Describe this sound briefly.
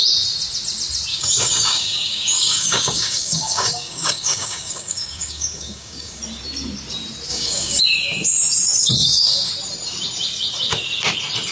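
Birds chirping and calling throughout, with short sharp clicks of a small knife cutting a miniature potato on a little wooden cutting board.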